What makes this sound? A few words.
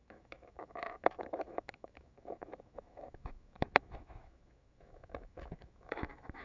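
underwater clicking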